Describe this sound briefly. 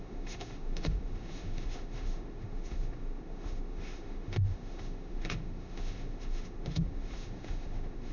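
A handful of basketball trading cards being flipped through by hand: stiff card stock sliding and flicking off the stack in quick light clicks and rustles, with a few louder taps scattered through.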